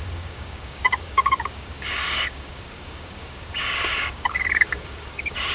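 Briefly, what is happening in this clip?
Barn owls calling in the nest box.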